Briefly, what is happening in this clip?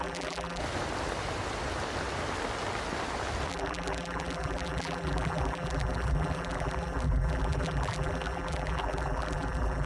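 Steady heavy rain falling in a rainstorm.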